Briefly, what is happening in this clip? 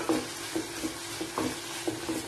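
Wooden spatula stirring crumbled paneer into frying onion-tomato masala in a non-stick pot, over a steady sizzle.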